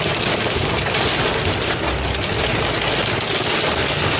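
Hail and heavy rain pelting a car's windshield and roof, heard from inside the car: a dense, steady clatter of countless small hits.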